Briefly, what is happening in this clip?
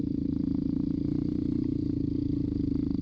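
Dirt bike engine running steadily at trail speed, heard close up, with frequent clattering as the bike rides over a rough dirt trail.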